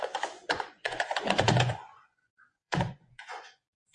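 Computer keyboard typing: quick runs of keystrokes, as when a web address is being entered, then a few single key presses near the end, with a dull thunk about one and a half seconds in.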